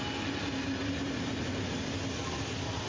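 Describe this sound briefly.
TER passenger coaches rolling past along the platform. A steady, continuous noise of steel wheels running on the rails.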